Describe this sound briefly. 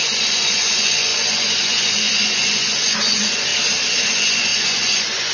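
Power grinder grinding steadily on the steel crankshaft stub of a 1976 Briggs & Stratton 5 hp flathead, taking metal off so a 3/4-inch clutch will fit.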